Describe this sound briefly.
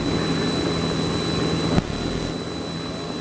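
A light airplane's piston engine droning steadily in flight, heard from inside the cockpit.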